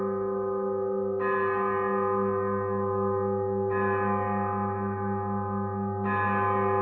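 A deep bell tolling slowly, struck three times about two and a half seconds apart, each stroke ringing on under the next.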